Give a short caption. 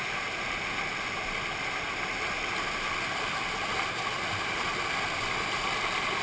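Whitewater rapid rushing steadily: churning water pouring over rocks, heard close up as an even, unbroken rush.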